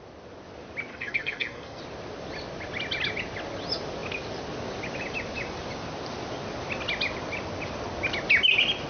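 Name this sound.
ocean surf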